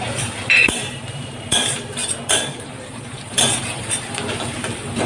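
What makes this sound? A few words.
spatula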